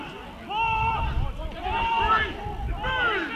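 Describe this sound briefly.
Voices shouting and calling to one another across a rugby league pitch during open play, overlapping in short bursts.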